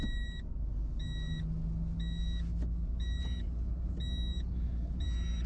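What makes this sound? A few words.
seatbelt chime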